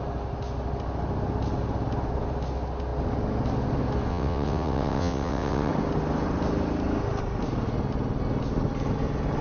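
Royal Enfield Classic 500's single-cylinder engine running steadily while riding, mixed with road and wind noise. A short hiss about five seconds in.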